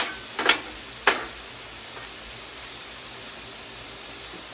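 Cauliflower rice and chicken sizzling steadily on a Blackstone flat-top griddle, with metal spatulas clacking and scraping on the steel top three times in the first second and a half and once more near the end.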